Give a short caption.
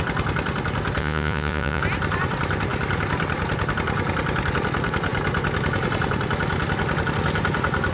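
ZT 155 single-cylinder diesel engine of a two-wheel walking tractor running steadily with a rapid, even firing beat, under load as it pulls cage wheels and a levelling board through deep paddy mud.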